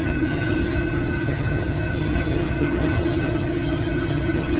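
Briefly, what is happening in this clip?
Freight train autorack cars rolling steadily past on the rails, with a continuous rumble and wheel clatter. A steady ringing tone runs over the top the whole time.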